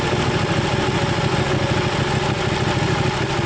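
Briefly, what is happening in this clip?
Sport motorcycle engine heard from on board.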